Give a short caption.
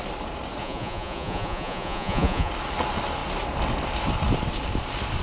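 Wind rushing over a GoPro microphone on a moving bicycle.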